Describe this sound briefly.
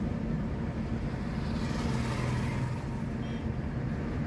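Steady road noise from a moving vehicle on a highway: low engine and tyre rumble with traffic passing.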